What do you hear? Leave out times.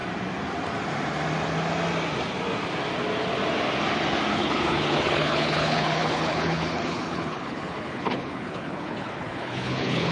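Steady road-vehicle noise: a continuous rush with a low engine hum.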